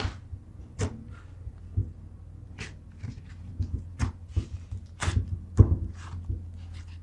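Fluffy slime being kneaded and squeezed by hand, giving irregular sharp pops and clicks, several a second at times.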